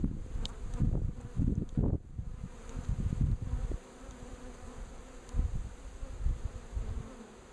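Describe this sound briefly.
Swarm of honeybees humming steadily at close range as they crowd over the hive's top bars.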